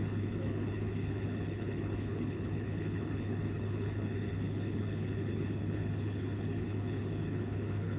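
Cabin noise inside a Bombardier Dash 8 Q400 turboprop in flight on approach: its Pratt & Whitney PW150A engines and propellers give a steady, loud low drone with a constant hum, over an even rumble of air.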